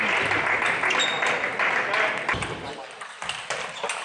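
Table tennis ball clicking off the bats and the table during a rally, over crowd noise and voices in the hall. About three seconds in, the crowd noise drops and a few separate ball clicks remain.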